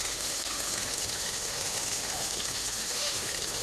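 Chicken karahi gravy simmering in a pan, bubbling and sizzling steadily with many fine crackling pops.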